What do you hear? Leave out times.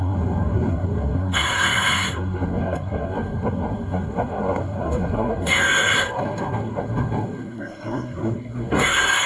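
Oigawa Railway Ikawa Line train running with a steady low rumble and scattered clicks. Three shrill high tones sound over it: two short ones.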